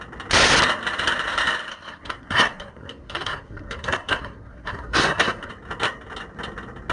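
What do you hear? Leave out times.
Camera rattling loosely in a bicycle's basket as the bike rides along.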